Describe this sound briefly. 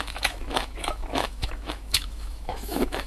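Close-miked eating: a person chewing and biting spicy stir-fried octopus and noodles, with many quick crisp crunches.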